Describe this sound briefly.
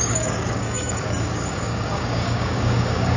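Irisbus Cityclass city bus pulling away from a stop, its engine running with a steady low hum.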